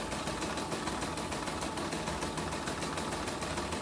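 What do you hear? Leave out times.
CNY portable computerized embroidery machine, its covers off, running a test embroidery: the needle stitching at a steady rapid rate, a fast even clatter.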